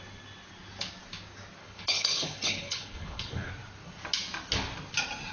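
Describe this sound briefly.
Kitchen clatter: a rolling pin and metal utensils knocking and clinking while chapathis are rolled and turned on a tava, with a light sizzle.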